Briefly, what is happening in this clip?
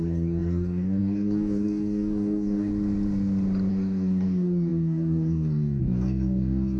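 Can-Am Maverick X3 Turbo's turbocharged three-cylinder engine running under light throttle at low speed, heard from inside the cockpit.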